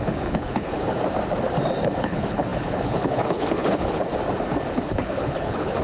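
A train running on the line, a steady rumble with faint clicks of wheels on the rails.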